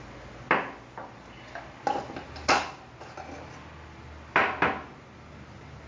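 Several sharp clinks and knocks, in two clusters, of a spoon and kitchen containers being handled and set down while measuring out dry ingredients.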